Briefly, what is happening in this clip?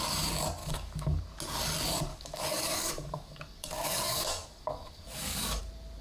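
Julienne peeler shaving a burdock root on a wooden cutting board: a run of separate rasping strokes along the root.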